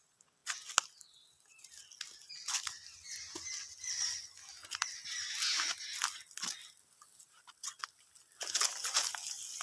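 Dry leaf litter and twigs crunching and rustling underfoot and in the undergrowth, in irregular patches with a few sharp crackles, as people move through the brush to let a large rat snake go.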